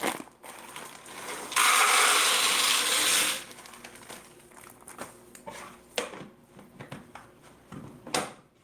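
Dry black beans poured from a plastic bag into a plastic storage canister: a dense rattling rush that starts and stops abruptly, lasting under two seconds. Then come scattered clicks and knocks of plastic canisters and lids being handled.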